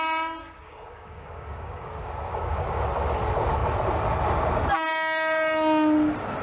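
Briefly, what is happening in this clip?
WAP-4 electric locomotive horn sounding a series of long blasts on approach.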